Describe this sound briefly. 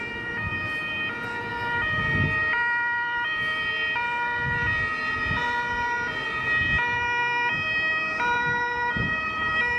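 German two-tone emergency sirens (Martinshorn) alternating between a high and a low note, several at once and out of step. An ambulance's siren fades after passing.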